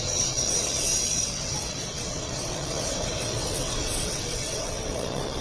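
Distant large jet airliner on its landing approach: a steady rushing engine roar with a high hiss that eases off about one and a half seconds in.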